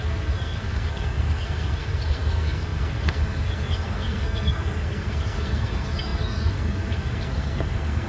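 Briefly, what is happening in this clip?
Low, steady rumble of a distant diesel locomotive hauling a freight train, with birds chirping over it.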